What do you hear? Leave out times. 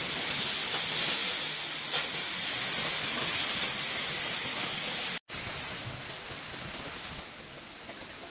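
Strong storm wind gusting through banana plants and trees, with wind buffeting the microphone.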